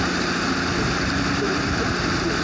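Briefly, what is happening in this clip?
A van's engine running with a steady low hum as it drives through a flooded river crossing, over a constant rush of water and wind buffeting the microphone.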